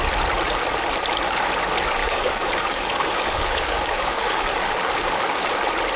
Saint-Marc-sur-Seine, France - Seine river
Seine river was a stream, now it's a proud small river, cheerful in the pasture. We followed all the Seine river (777,6 km), we stoped to walk here and began to swim exactly in this place, this small village of the endearing Burgundy area.
30 July 2017, 17:30